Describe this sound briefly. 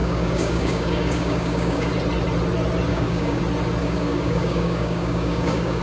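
2000s American Standard Cadet toilet flushing: a steady rush of water swirling down the bowl and refilling.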